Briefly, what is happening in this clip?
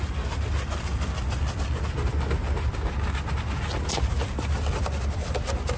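Soft-bristled detailing brush scrubbing soapy car paint and trim: a fast, rough swishing of bristles through foam.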